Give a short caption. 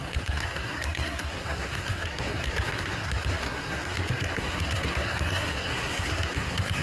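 HO scale model autorack cars rolling steadily along the track, a continuous low rumble with fine rapid clicking and clatter from the wheels on the rails.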